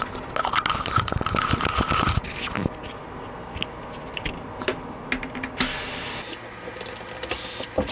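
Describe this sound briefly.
Parts inside a Brother WP-95 word processor being handled and pulled apart: irregular clicks, rattles and scraping of plastic and metal.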